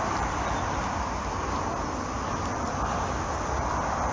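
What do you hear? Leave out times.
Ko-ezo-zemi cicada (Lyristes bihamatus) buzzing in a steady, unbroken drone over a low rumble.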